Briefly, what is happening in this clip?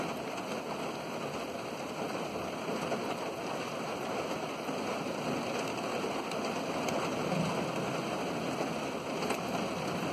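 Steady rain falling during a thunderstorm, an even hiss of rain with no distinct thunderclap.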